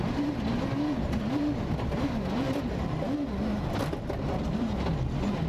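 Rally car engine heard from inside the cabin, its revs rising and falling quickly, about one and a half times a second, as the throttle is worked through a tight junction on a loose dirt stage, over a steady rumble of tyres and gravel. A sharp knock comes about three and a half seconds in.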